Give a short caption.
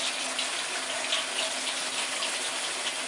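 Kitchen faucet running steadily onto strawberries in a plastic clamshell container held under the stream, the water splashing through the container into a stainless-steel sink.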